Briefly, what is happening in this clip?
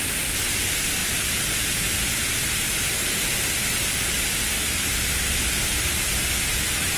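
Water cascading down a stepped stone fountain wall, splashing from ledge to ledge as a steady, even hiss.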